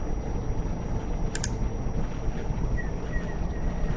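A single computer mouse click, a quick pair of ticks, about one and a half seconds in, over a steady low background rumble.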